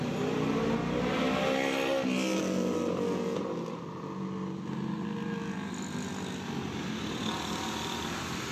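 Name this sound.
bus engine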